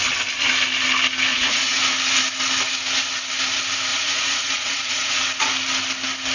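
Ground masala paste sizzling in hot oil with fried onions in an aluminium pot, a spatula stirring and scraping it through. A steady low hum runs underneath.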